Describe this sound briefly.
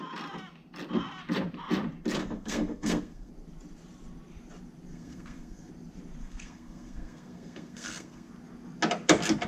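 Plastic clips and trim pieces around a pickup's headlight being worked loose by hand: many scattered clicks, snaps and knocks.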